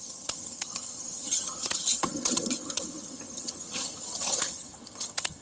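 Wood campfire crackling: irregular sharp pops and snaps from the burning sticks, with a short stretch of softer rustling noise in the middle.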